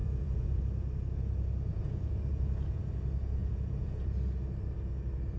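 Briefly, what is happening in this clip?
Volvo B7TL double-decker bus's six-cylinder diesel heard from the upper deck, droning steadily as the bus drives.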